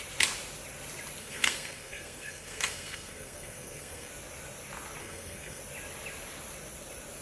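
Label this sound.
elephant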